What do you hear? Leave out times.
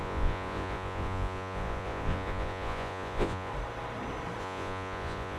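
Fishing boat's engine running with a steady drone and hum, with scattered knocks and thuds from gear on deck as a crewman works a fishing line.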